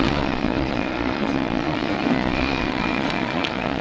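12-volt Power Wheels ride-on toy motorcycle driving on asphalt: its battery-powered electric drive motors and gearbox whining steadily, with the hard plastic wheels rolling on the pavement.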